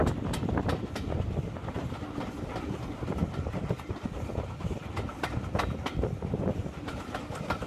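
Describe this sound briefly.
Railway coaches of a steam-hauled train running on the line, heard from an open carriage window: a steady rumble of wheels on the track with a constant run of clicks over the rail joints.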